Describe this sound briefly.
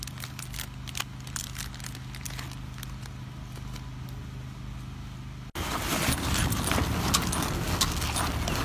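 Crackling and rustling as a macaque rummages through a cloth bag, with scattered sharp clicks over a steady low hum.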